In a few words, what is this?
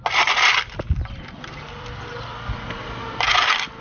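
shovel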